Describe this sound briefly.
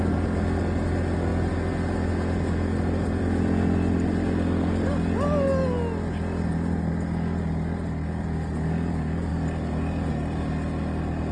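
ATV on snow tracks running under way, its engine note stepping up and down with the throttle.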